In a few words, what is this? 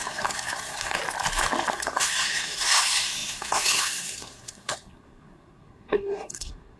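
boiling liquid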